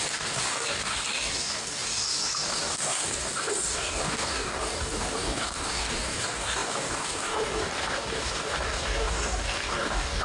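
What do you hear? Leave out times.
Small stream trickling steadily.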